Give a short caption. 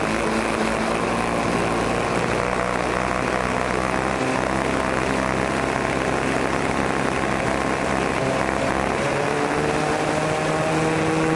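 Model airplane's O.S. 40 glow engine and propeller running in flight, heard from the onboard camera with airflow noise.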